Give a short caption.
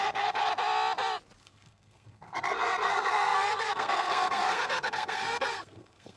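Emperor penguin giving two loud, warbling calls: a short one.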